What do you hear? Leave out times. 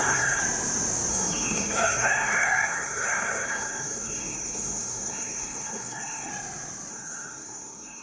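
Chickens clucking and crowing, over a steady high-pitched drone.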